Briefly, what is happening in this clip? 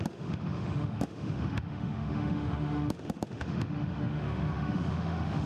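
Aerial fireworks display.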